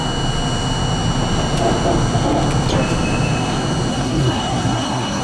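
R42 subway train rolling slowly along the track: a steady rumble of wheels and running gear with a few light clicks, and a faint steady high whine.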